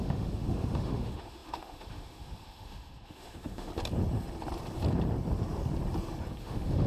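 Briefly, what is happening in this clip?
Mountain bike descending a dirt trail at speed: tyres rolling and skidding over dirt and roots, with the bike rattling.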